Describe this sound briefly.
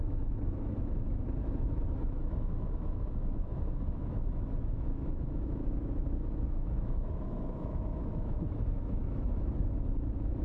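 Motorcycle engine running and wind rushing past while riding, picked up by a microphone inside the rider's helmet; a loud, steady rumble with no break.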